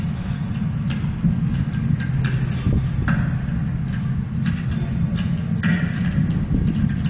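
Scattered sharp clicks and taps at irregular intervals over a steady low rumble.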